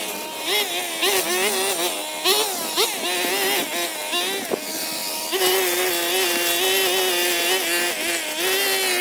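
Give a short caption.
Small petrol engine of a handheld garden power tool running at high speed, its pitch wavering up and down continuously.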